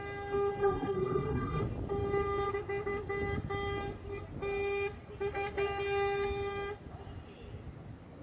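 A vehicle horn honking one steady note in a run of long and short toots, stopping about six and a half seconds in, over the low rumble of passing trucks.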